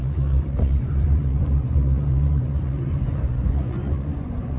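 Inboard diesel engine of a single-screw Grand Banks 36 trawler running at low speed as it turns in the basin, a steady low rumble made of several low tones.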